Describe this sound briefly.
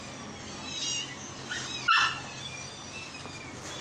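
Recorded cat meows and high kitten mews played through a phone's small speaker: a long string of short calls.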